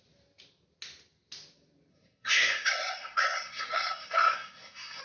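A baby squealing and laughing in a run of short, high-pitched, rising-and-falling bursts that starts about halfway through and lasts about three seconds, after a few faint taps.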